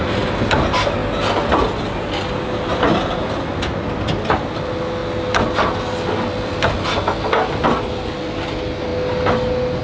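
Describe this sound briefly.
A tram's wheels rolling over a portable crossover bolted on top of the tram tracks, clacking and knocking repeatedly over the joints of the temporary rail plates under a steady low rumble.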